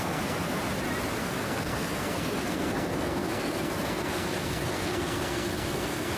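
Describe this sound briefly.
Steady rush of water falling from the rock waterfalls of a hotel swimming pool.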